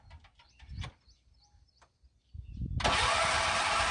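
Piaggio Ape auto-rickshaw's single-cylinder engine ticking to a stop after being switched off. After a second or so of near silence it is cranked on the electric starter and catches about three seconds in, running loudly with a fast even beat. It is one of many starts in a test of how many starts a fully charged battery gives.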